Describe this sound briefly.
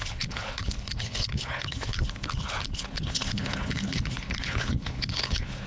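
Footsteps on a concrete walkway, picked up close by a chest-mounted GoPro as a steady run of knocks and scuffs with each stride.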